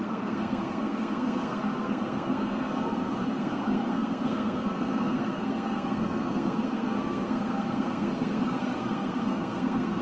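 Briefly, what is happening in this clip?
Steady, loud machinery hum and rush of commercial kitchen equipment running, heaviest in a low band.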